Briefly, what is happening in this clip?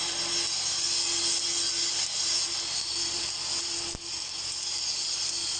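Stick (SMAW) welding arc with a 7018 electrode on a steel pipe seam, a steady crackling sizzle.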